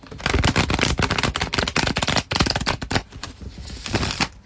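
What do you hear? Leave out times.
A tarot deck being shuffled by hand.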